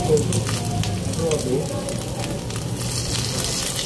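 Tuyo (dried salted fish) sizzling in hot oil in a wok, fully fried, with scattered sharp pops of spitting oil.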